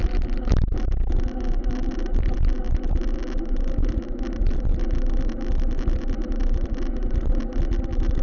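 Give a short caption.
A loud engine running at a steady speed throughout, over a heavy low rumble.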